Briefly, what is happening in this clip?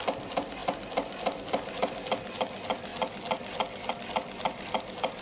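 Candle-powered Meccano Stirling engine running.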